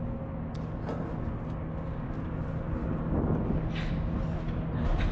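Truck diesel engine idling steadily, with a few scattered knocks and scrapes in the empty trailer: a shovel scraping the floor and footsteps on its wooden boards.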